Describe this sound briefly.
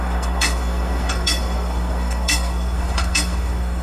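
Magnetic Flagman wigwag crossing signal in operation.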